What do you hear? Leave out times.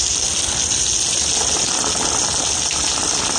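Water from a garden hose splashing steadily onto soil and plants in a garden bed.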